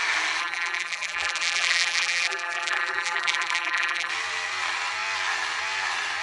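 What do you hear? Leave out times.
Electric razor buzzing as it shaves a face, the pitch of the buzz wavering slightly up and down.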